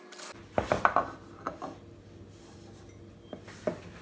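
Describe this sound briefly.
Serrated bread knife sawing through a crusty round loaf on a wooden cutting board, in quick rasping back-and-forth strokes.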